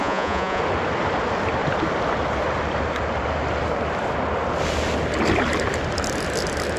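Shallow river riffle running over rocks, a steady rushing of water, with a few faint ticks in the last few seconds.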